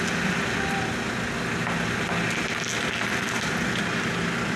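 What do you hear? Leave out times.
A steady machine hum with a few faint clicks.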